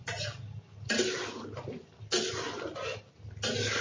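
Spatula stirring chunks of ash gourd in a metal karahi: four swishing, scraping strokes about a second apart as the pieces are turned in their own released water while being stir-fried down.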